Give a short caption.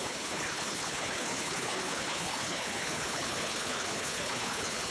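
Steady rushing of floodwater filling a street, an even noise with no let-up.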